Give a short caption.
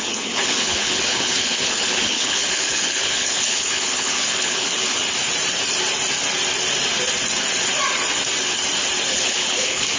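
Heavy monsoon rain falling steadily and splashing on a wet concrete surface.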